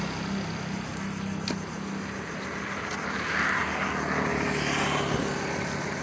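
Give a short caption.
An engine running steadily, a low even hum that holds throughout.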